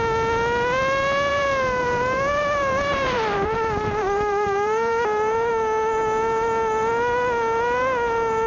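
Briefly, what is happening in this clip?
Five-inch FPV racing quadcopter's Cobra 2204 2300kv motors and HQ props whining from on board.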